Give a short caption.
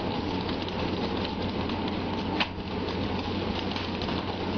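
Steady rushing, rain-like noise of sea water splashing and churning alongside a tuna fishing boat's hull, over a steady low hum. Scattered small clicks and knocks run through it.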